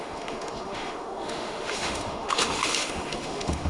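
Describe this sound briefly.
A hooked sheepshead (freshwater drum) splashing and thrashing at the surface close to the bank as it is played in, with water sloshing and a few sharp ticks.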